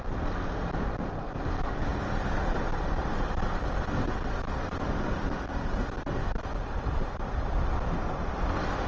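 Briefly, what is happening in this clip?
Motorcycle ride at about 60 km/h: the engine runs steadily under a dense, loud rush of wind and road noise, strongest in the low rumble.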